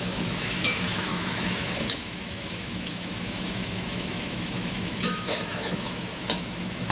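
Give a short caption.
Raw chicken pieces sizzling in a pot of hot fried onions as they are turned with a metal slotted spoon. The spoon scrapes and clinks against the pot several times, and the first clink rings briefly.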